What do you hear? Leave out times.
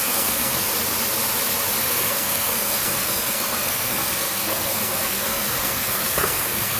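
Strong jet of water from an open tap splashing steadily into a full metal basin, a constant rushing hiss.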